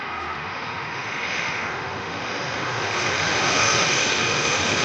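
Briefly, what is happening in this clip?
Boeing 757-28S(PCF) freighter's twin jet engines on landing approach, flying over.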